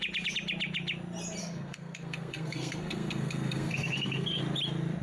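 Greater green leafbird (cucak ijo) singing: a fast trill of repeated chirps at the start and a shorter, rising trill a little past halfway, with sharp clicking notes between them. A steady low hum runs underneath and grows louder in the second half.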